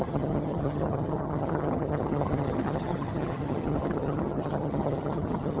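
Wind buffeting the microphone, a steady low rush, over small lake waves lapping and breaking on a sandy shore.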